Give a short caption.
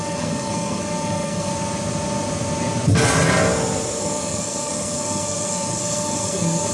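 CNC metal spinning machine running with a steady hum and whine as the fan impeller shroud turns on its mandrel.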